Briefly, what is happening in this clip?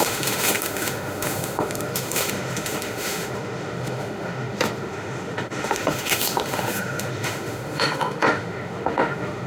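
Tissue paper crinkling as items are unwrapped, with scattered sharp clicks and taps as tile coasters and candles are set down on a hard tabletop.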